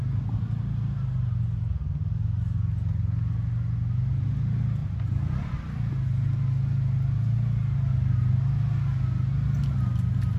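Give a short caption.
Kawasaki KRX side-by-side's engine working at low speed over rock, its revs rising and falling with throttle blips as the machine crawls and climbs.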